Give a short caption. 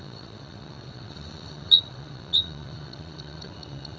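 White-headed munia singing: a few scattered single high chirps.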